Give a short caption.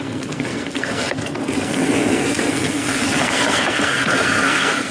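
Transition Spur mountain bike descending a dry dirt singletrack at speed: a steady rumble and rush of tyres rolling over the trail.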